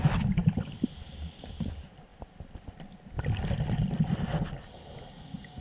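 Scuba diver breathing through a regulator underwater: a bubbling rumble of exhaled air at the start and again about three and a half seconds later, with a fainter hiss of inhalation in between.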